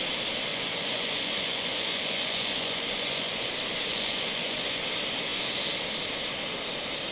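Primus gas stove burner running at full flame with a steady hiss under a pot of water that is nearly at a rolling boil.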